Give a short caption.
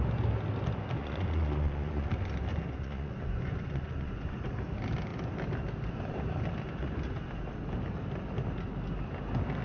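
7mm-scale model train, a 2P locomotive with its coaches, running into the platform: a steady low rumble from the wheels on the rails and the motor, with scattered light clicks.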